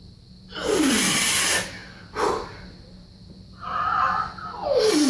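A weightlifter's forceful breathing while holding a heavy barbell low in a front squat. There is a long hissing exhale about a second in and short breaths after it, then a louder strained exhale with a falling voiced edge near the end.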